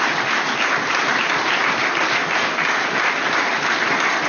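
Audience applauding: many people clapping in a steady, dense patter.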